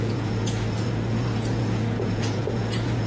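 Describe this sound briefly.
Sticky, wet mouth clicks and squishes of someone chewing braised pork, scattered and irregular. A steady low hum runs underneath.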